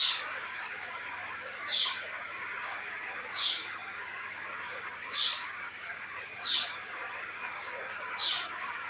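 A bird chirping: one short, falling chirp repeated at a steady pace, about every second and a half, six or seven times.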